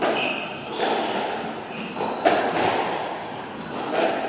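Squash rally in a walled court: the ball is struck and hits the walls in a series of sharp smacks, the loudest about two and a half seconds in. Shoes squeak briefly on the court floor near the start.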